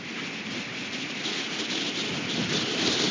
Sound effects > Natural elements and explosions
A tennis racket is set in a appropriated place under a stong wind during low tide.